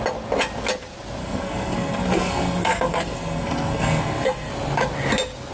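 Metal clinks and taps of a lug wrench's socket end being fitted onto the lug nuts of a steel wheel and turned, as the nuts are tightened one after another. A dozen or so separate sharp clinks come in small clusters near the start, in the middle and near the end.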